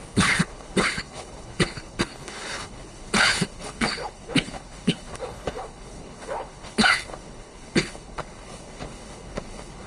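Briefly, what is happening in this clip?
A person coughing repeatedly.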